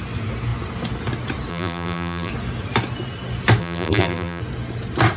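Stainless-steel jar of a Panasonic mixer grinder being fitted and twisted onto its plastic base: light plastic clicks and scrapes, then three sharper knocks in the second half as the jar seats, under a steady low hum.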